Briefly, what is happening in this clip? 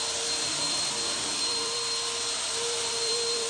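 Bissell PowerForce Helix bagless upright vacuum cleaner running steadily while pushed over carpet: a steady whine over a rushing hiss.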